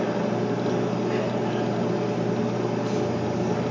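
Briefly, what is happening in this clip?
Steady low machine hum with a faint background wash, with a few faint ticks.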